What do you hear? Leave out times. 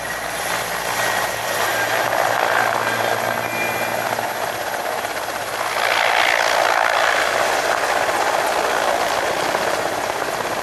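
Mil Mi-17 helicopter flying low overhead: the steady noise of its main rotor and twin turboshaft engines.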